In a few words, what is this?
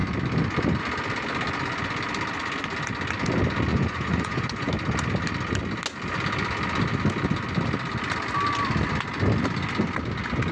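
tractor engine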